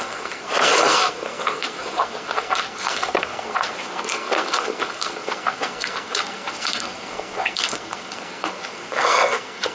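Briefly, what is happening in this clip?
Close-up eating sounds: wet chewing and lip smacks as rice and curry-soaked pakoda are eaten by hand, with fingers squishing rice into gravy.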